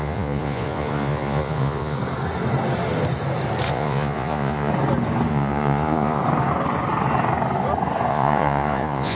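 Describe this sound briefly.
Eurocopter Tiger attack helicopter in flight, its twin turboshaft engines and rotor a steady drone, with people's voices under it and a few sharp clicks.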